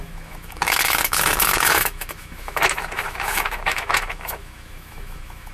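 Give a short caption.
A tarot deck being shuffled by hand: four longer bursts of cards rustling and flapping against each other, with many short taps and clicks of cards between them.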